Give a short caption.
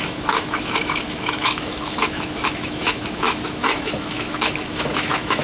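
Chewing and biting crispy breaded fried pork (pork pinaputok), with many short crunchy clicks throughout. A faint steady hum runs underneath.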